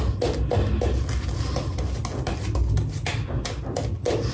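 Boar-bristle shaving brush working lather over the cheek and neck: irregular short scratchy brushing strokes.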